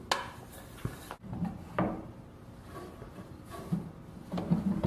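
A few scattered light knocks and clicks of wooden parts of a pedal-and-latch mechanism, with a metal clamp, being handled and set in place, with a louder cluster of knocks near the end.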